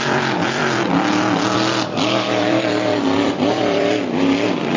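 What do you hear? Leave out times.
Racing hydroplane's engine running flat out: a loud, steady engine note with a spray hiss over it.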